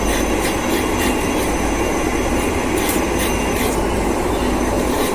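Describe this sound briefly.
Knife peeling a potato, with light, irregular scraping clicks over a steady low rumbling background noise.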